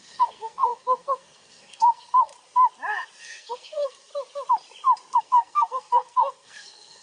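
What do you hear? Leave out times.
A bird calling in a fast series of short, clear chirps, some pitched lower.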